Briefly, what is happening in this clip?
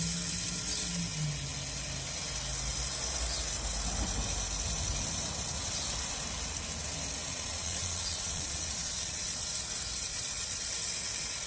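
Electric rotisserie turning meat over charcoal: a steady low hum with faint ticking.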